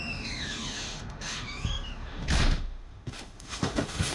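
A door squeaking open, with long gliding squeals from its hinges, then a loud thump about halfway through and a few lighter knocks and rustles as a cardboard box is handled.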